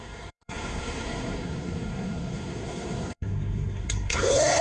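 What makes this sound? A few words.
vacuum cleaner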